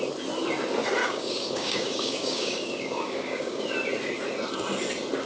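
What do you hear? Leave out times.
Cow's-foot (mocotó) broth at a rolling boil in a large aluminium pot, bubbling steadily, with a few light knocks of a metal ladle against the pot as foam is skimmed off.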